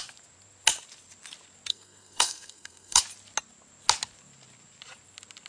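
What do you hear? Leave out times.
Large chopping knife hacking into the husk of a green coconut.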